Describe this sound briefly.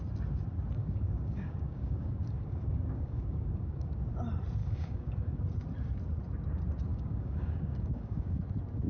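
A hand trowel digging into garden soil and spinach plants being pulled up, with scattered short scrapes and knocks over a steady low rumble.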